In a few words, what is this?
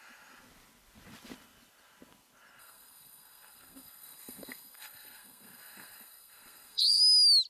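whistle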